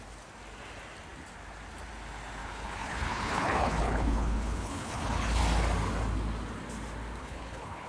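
Road traffic: vehicles passing close by, their engine and tyre noise swelling and fading three times.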